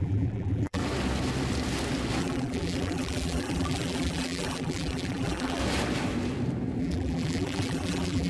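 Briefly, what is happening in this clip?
Heavy rain pelting a car's roof and windshield, heard from inside the car, over the low rumble of engine and tyres on the wet road.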